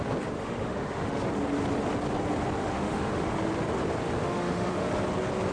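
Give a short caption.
BMW E46 M3's S54 straight-six at racing revs, heard inside the cabin.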